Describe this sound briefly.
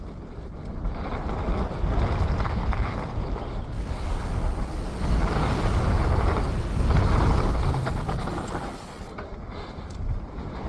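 Commencal Supreme DH29 downhill mountain bike ridden fast down a dirt trail: wind rushing over the microphone, tyres rolling on dirt, and the chain and suspension rattling.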